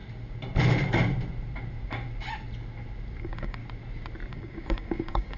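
An interior door opening by its lever handle: a short rattle and thump about half a second in. Near the end come two sharp knocks about half a second apart, over a steady low hum.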